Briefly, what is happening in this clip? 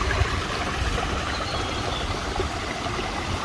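Shallow rocky mountain stream running and trickling over stones, a steady rush of water.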